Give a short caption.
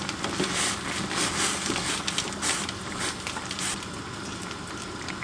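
A pot of soybean stew simmering on a gas hob with a steady bubbling hiss.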